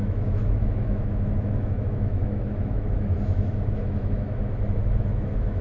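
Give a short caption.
A steady low hum, with coloured pencil faintly scratching on paper and a few light ticks.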